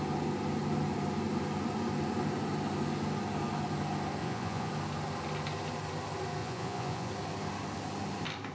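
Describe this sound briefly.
Front-loading washing machine running.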